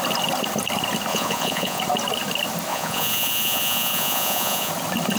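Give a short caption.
Scuba regulator breathing heard underwater through a camera housing.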